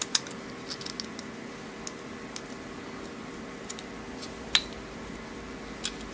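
Scattered small metallic clicks and ticks from handling a brass mortise lock cylinder as its plug is drawn out with the key and a follower rod during disassembly; the sharpest click comes about four and a half seconds in.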